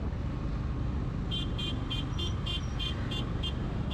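A vehicle horn toots in a rapid string of about nine short, high-pitched beeps, roughly three a second, over the second half, above a steady low rumble of road and wind noise from riding.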